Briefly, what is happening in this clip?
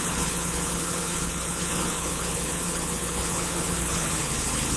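Gas engine of a Wood-Mizer band resaw running steadily, with a high hiss from the band blade, while poplar boards are resawn.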